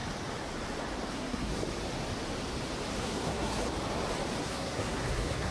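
A strong gust of wind rushing steadily, loud and even throughout.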